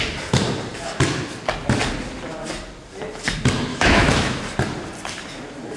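Feet stamping and stepping on a wooden floor during a kung fu form: a string of sharp thuds, the loudest right at the start.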